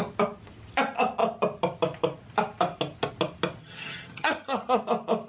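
A man laughing hard: a fast run of short "ha" pulses, a sharp breath drawn in about three and a half seconds in, then more laughing.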